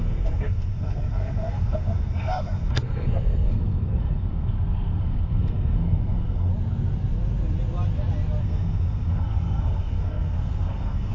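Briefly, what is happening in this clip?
Steady low engine and road rumble from riding in a vehicle through city traffic.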